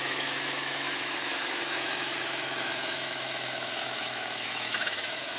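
International Harvester farm tractor's diesel engine running hard under load while pulling a weight-transfer sled, a steady drone. Its pitch drops slightly about five seconds in.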